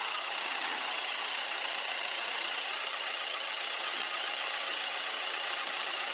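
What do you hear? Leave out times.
Altered semi truck's diesel engine working hard under load while it pulls the sled, its pitch rising and falling.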